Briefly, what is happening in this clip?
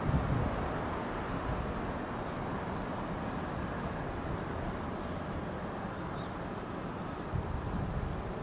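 Strong wind blowing steadily through the trees and carp streamers, with a few gusts buffeting the microphone as low rumbles.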